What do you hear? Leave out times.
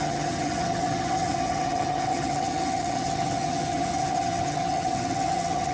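Coaxial-cable screening machine running with a steady mechanical whine over a hum.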